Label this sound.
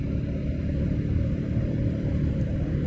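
motorcycle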